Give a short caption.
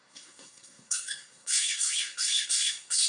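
French bulldog chewing a squeaky tennis ball.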